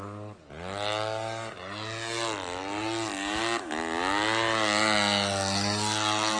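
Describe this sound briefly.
RC aerobatic airplane's engine running in flight. Its pitch rises and falls repeatedly as the plane throttles up and down and passes back and forth.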